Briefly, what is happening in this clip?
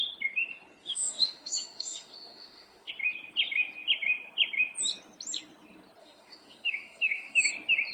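Japanese thrush singing.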